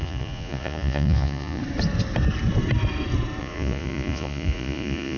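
Small fishing boat's engine running steadily, with wind rumbling on the microphone and a few sharp knocks, the loudest about three seconds in.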